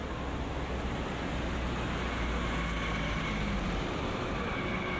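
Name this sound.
van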